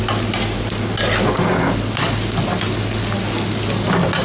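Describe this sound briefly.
Pieces of kuchmachi (offal) sizzling in a frying pan while they are stirred and turned with a metal spoon and tongs.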